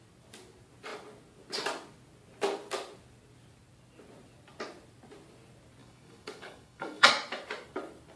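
Handling of a plastic stormtrooper armour piece while strips of tape are pulled and pressed onto it: short, irregular rasps and light knocks, the loudest rasp about seven seconds in.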